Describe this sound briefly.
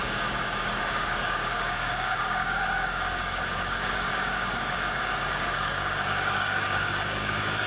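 Cessna 172 floatplane's piston engine and propeller droning steadily, heard from inside the cabin.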